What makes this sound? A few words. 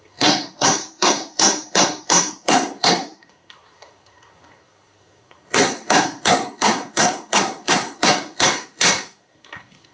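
tapping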